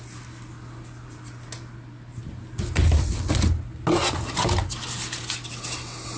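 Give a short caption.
Cardboard firework tubes and packages being picked up and shifted in a cardboard box, knocking and rustling against each other in several short spells with quieter gaps between.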